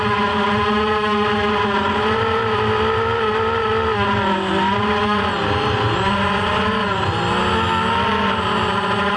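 FPV quadcopter's brushless motors and propellers heard on board, a steady loud whine whose pitch rises and falls with the throttle, dipping and climbing again about halfway through.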